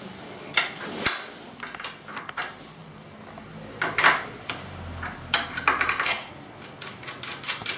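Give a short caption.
Steel spanner clinking and ticking on the chain adjuster bolt and lock nut at the rear axle of a Honda CBF125.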